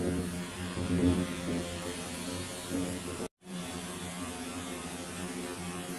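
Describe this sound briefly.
A steady electrical mains-type hum with evenly spaced overtones.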